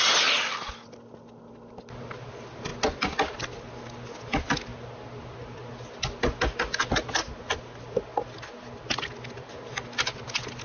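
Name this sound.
chisel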